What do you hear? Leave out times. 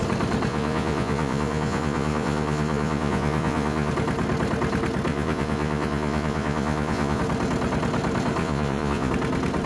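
Eicher 241 tractor's single-cylinder diesel engine running steadily under way, a rapid even chugging of firing strokes.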